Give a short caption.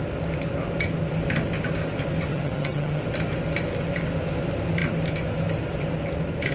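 Stove-top cooking sounds: a steady low hum under irregular small pops, ticks and drips of liquid in a pot.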